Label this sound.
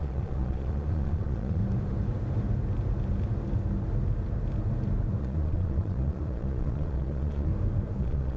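car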